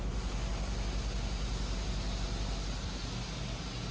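2006 Honda Pilot's 3.5-litre V6 idling, heard at its twin exhaust tips: a steady low rumble of rapid, even exhaust pulses with a hiss over it, fading a little near the end.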